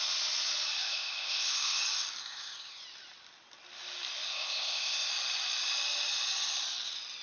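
DeWalt electric drill with a 1/4-inch bit drilling through a rifle stock to join the holes drilled from each side. The motor runs with a steady whine, winds down about two seconds in, starts again about a second later and runs until it winds down near the end.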